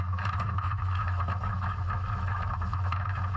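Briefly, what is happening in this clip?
Underwater noise of a sea scallop dredge being towed along the seabed: a steady low hum with a higher drone above it, a rush of water and sediment past the camera, and scattered small clicks and knocks.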